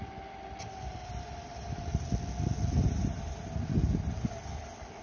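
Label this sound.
flat lap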